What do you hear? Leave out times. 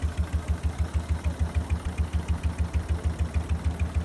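FOXSEW FX-366-76-12HM long-arm, cam-controlled heavy-duty zigzag sewing machine sewing a zigzag seam in sailcloth at steady speed.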